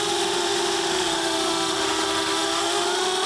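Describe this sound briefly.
ZMR 250 racing quadcopter in flight.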